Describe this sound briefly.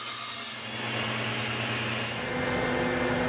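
Stationary woodworking machines milling an oak board, in a run of short cut-together passes: a table saw ripping and a jointer planing, each with a steady motor and cutting noise.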